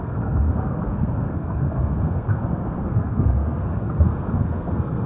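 A steady low rumbling noise that swells and fades a little, with no clear pitch or rhythm: an ambient sound-design bed laid under the microscope footage.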